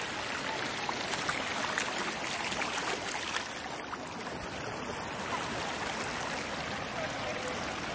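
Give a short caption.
Shallow stream water running steadily over rock.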